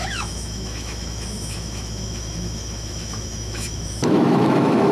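A steady high-pitched whine with a faint squeak of a marker pen on sketchbook paper. About three and a half seconds in it cuts abruptly to a loud rushing noise that builds.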